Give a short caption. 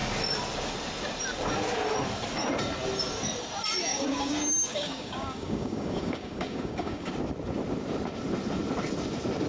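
A steam locomotive letting off a strong hiss of steam as the train moves off.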